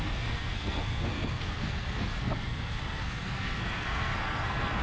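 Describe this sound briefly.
Wind rumbling steadily on the microphone of a camera on a moving bicycle, with road traffic in the background.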